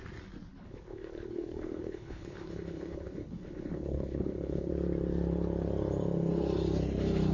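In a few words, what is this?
motor vehicle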